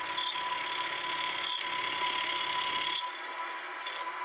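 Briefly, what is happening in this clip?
Sieg SX2P mini mill running with a fly cutter at about 500 rpm, a steady motor whine.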